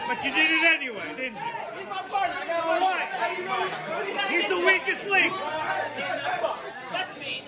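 Overlapping chatter of many voices talking and calling out at once: the small audience and people around a wrestling ring, with no single voice standing out.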